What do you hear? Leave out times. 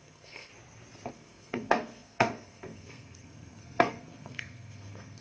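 Dal and rice being eaten by hand: many short, irregular wet smacks and squelches from chewing and from fingers mashing the rice on the plate.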